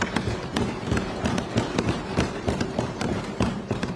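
Many legislators thumping their desks at once: a dense, irregular patter of knocks. This is desk-thumping applause, approval of a budget allocation just announced.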